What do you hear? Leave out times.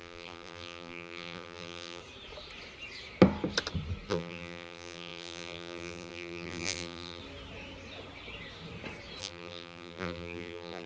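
Birds chirping in the background.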